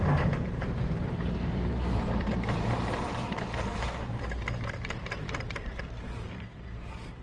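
Chairlift machinery running: a steady low rumble with rapid mechanical clicking and clatter, loudest at the start and fading away over the following seconds.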